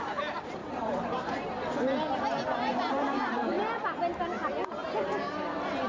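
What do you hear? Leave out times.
Many people chattering at once: a steady, fairly loud babble of overlapping voices, none standing out clearly.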